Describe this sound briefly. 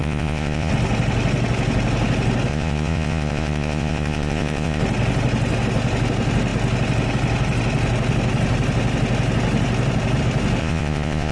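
A small boat's engine running steadily under way, a constant low drone.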